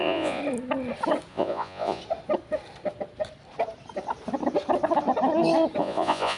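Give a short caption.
Chickens clucking while they peck at grain and crumbled dry roti in a clay feeding dish, their beaks tapping the dish in many quick, sharp clicks.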